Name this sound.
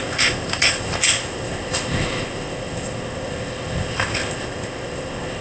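teaspoon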